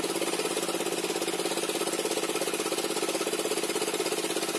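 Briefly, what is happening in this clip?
Home-built table saw ripping an old mahogany beam: the saw's drive and blade run steadily under load.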